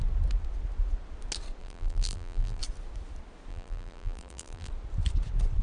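Small wood campfire crackling, with a few sharp pops, over a low rumble of wind on the microphone that eases in the middle and picks up again near the end.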